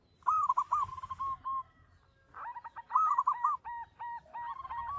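Zebra dove (perkutut) cooing: a short phrase of quick notes about half a second in, then, after a brief pause, a longer run of rapid repeated coos that carries on past the end.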